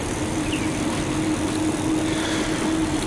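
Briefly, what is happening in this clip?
Bicycle riding over pavement.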